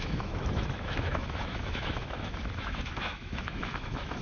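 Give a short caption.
Mountain bike riding fast down a dirt forest singletrack: a steady rumble of tyres and rattling of the bike over roots and rocks, broken by sharp knocks from hits.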